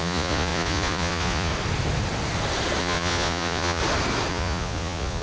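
Sea water sloshing and splashing around swimmers, with wind buffeting the microphone: a steady rushing noise with no distinct events.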